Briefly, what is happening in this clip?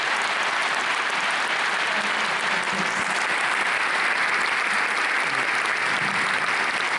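Concert audience applauding.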